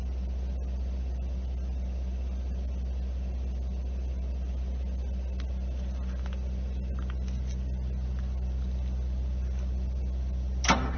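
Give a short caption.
Detroit Diesel 6V92 two-stroke V6 diesel idling steadily on a cold start, puffing white smoke from the exhaust.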